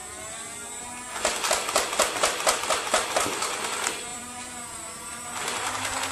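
Nerf M41-A Pulse Blaster's motorized flywheels whining up in pitch, then a rapid full-auto rattle of about eight strokes a second for two and a half seconds. The whine dips and rises again, and a second rattling burst starts about five and a half seconds in.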